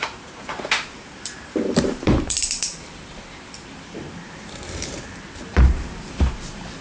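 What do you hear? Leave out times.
Plastic shrink wrap being cut and peeled off a cardboard headphone box: crinkling and tearing, with taps and knocks of the box and a utility knife on a cutting mat.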